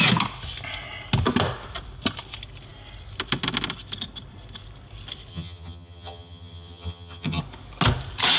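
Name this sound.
drill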